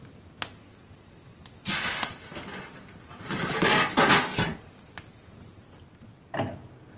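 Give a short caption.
Wood fire crackling in the open firebox of a wood stove, scattered sharp pops and snaps.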